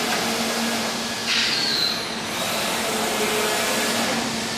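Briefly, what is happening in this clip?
Scorpion 5100 wide-format inkjet printer with Konica 1024 print heads running as it prints.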